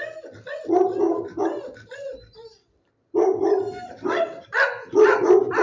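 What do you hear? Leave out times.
Dog barking in quick runs of repeated barks.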